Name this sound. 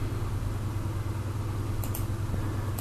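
computer mouse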